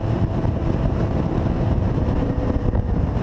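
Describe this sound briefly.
Sport motorcycle engines running at highway speed, heard from a bike-mounted camera with a steady rush of wind and road noise.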